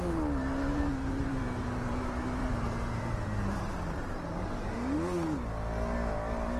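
KTM Duke 250's single-cylinder engine under way: it holds a steady pitch, sags about three and a half seconds in, then gives a quick throttle blip that rises and falls before settling back to a steady pull.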